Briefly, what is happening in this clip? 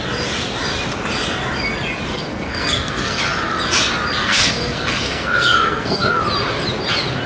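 A large flock of rose-ringed parakeets calling, with many shrill screeches overlapping.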